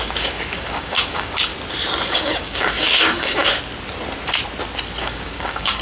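Close-up eating noises: chewing and biting into boiled chicken and rice, with a few sharp clicks and a louder stretch of chewing in the middle.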